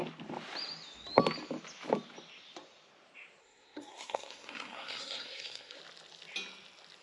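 Knocks, clicks and rustling of gear being handled, with a short bird call about half a second in.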